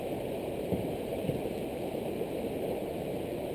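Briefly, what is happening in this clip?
Whitewater rapids rushing steadily, the water noise even and unbroken, with a faint knock now and then.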